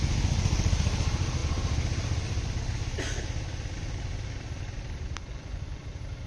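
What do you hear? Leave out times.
A vehicle engine running steadily with a low hum that slowly fades away.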